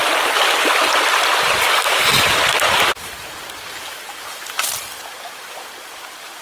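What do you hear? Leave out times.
Shallow river water rushing over a stony riffle, a steady even rush.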